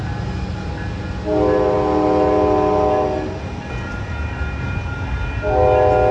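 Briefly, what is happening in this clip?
Amtrak passenger train's horn sounding a string of blasts as the train approaches.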